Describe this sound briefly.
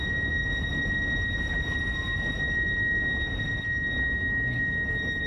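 Freight train boxcars rolling slowly past, with a steady rumble of steel wheels on rail.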